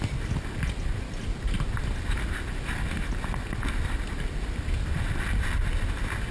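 Muffled rubbing and low rumbling from a camera strapped to a moving puppy's body, with a few scattered light clicks of claws on a tile floor.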